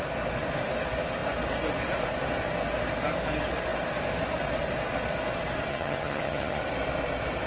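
Commercial gas wok range running: a steady, even roar.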